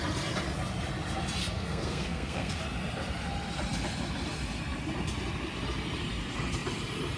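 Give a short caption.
GWR Manor-class (78xx) steam locomotive hauling a train of coaches past: a low rumble of the engine and wheels on the track that grows louder as it approaches.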